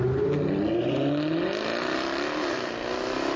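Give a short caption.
A sports car accelerating hard.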